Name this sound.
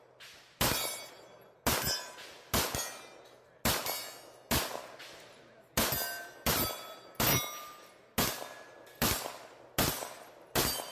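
gunshots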